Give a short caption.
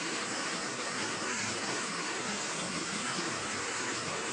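Floodwater rushing through a swollen river and over a weir: a loud, steady, dense rush of water.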